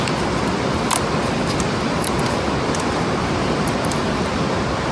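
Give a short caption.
Scattered, irregular sharp metallic clicks and clinks of tools and bolts as the front gear plate is unbolted and worked off a Caterpillar 3406E diesel engine block, over a steady low hiss.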